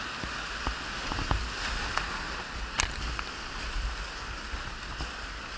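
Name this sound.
river rapids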